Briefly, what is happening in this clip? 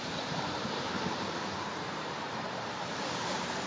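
City street traffic on wet pavement.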